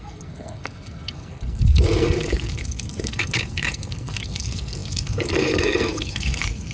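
Spring water running from a spout into a stone basin, trickling and splashing; it gets clearly louder about one and a half seconds in.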